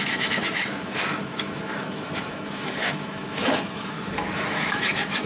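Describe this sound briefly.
Metal scraping on the rusty pad slots of a brake caliper carrier clamped in a vise, cleaning off raised rust and metal that would make the gap too tight for the brake pads.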